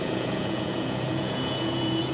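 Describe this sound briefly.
Street traffic: motor vehicle engines running and passing by as a steady hum.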